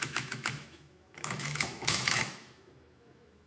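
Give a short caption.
Sundstrand mechanical adding machine, hand-cranked through about six cycles.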